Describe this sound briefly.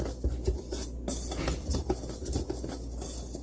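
Wire whisk stirring dry tapioca starch and rice flour in a stainless steel bowl: soft scratching with irregular light clicks of the wires against the metal, over a faint steady low hum.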